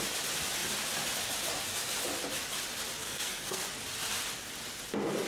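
Used wood cat-litter bedding sliding and pouring out of a plastic cage tray into a plastic carrier bag: a steady rustling hiss of falling litter and crinkling bag, with a few knocks of the tray against the bag, the loudest near the end.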